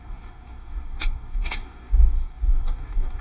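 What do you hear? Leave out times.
Scissors snipping off the excess paper flush along the edge of a balsa wood block. Quiet, scattered snips come a few at a time early on.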